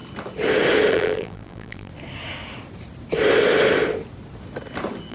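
Two rescue breaths blown through a CPR pocket mask's one-way valve into a training manikin, each a rush of air lasting about a second, the second coming about two and a half seconds after the first.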